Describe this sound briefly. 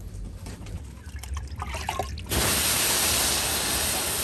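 Foot-pumped clay pot bellows puffing air through a clay tuyere into a charcoal fire.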